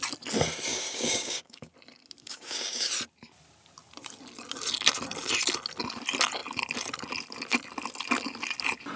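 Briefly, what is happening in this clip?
Close-miked slurping and chewing of spicy cold noodles (bibim naengmyeon) eaten with chopsticks, in repeated irregular bursts of wet mouth sounds.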